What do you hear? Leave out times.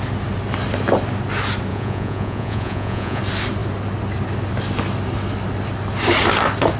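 Gloved hands handling a manga volume: soft rubs and rustles of its cover and pages.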